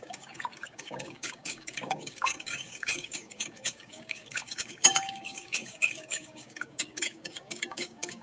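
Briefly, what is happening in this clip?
A fork beating a raw egg in a bowl, its tines clinking rapidly against the bowl's side. A few scattered clicks come first.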